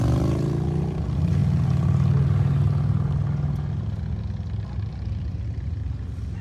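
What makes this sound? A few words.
car engine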